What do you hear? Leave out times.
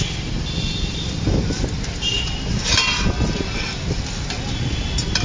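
Roadside ambience: a steady low rumble of traffic and wind, with scattered clinks of a steel ladle, pots and plates as sambar is served.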